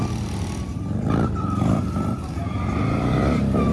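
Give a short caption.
V-twin cruiser motorcycle engine revved hard and held high in a burnout, the rear tyre spinning and squealing on asphalt.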